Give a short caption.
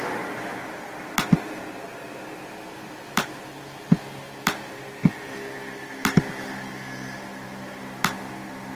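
Computer mouse clicks, sharp and irregularly spaced, about a dozen of them, several in quick pairs, over a faint steady room hum.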